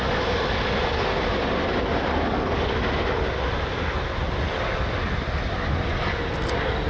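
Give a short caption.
Boeing 737-800 jet engines on landing.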